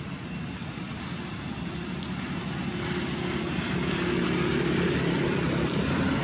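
A steady engine drone growing gradually louder, as if approaching.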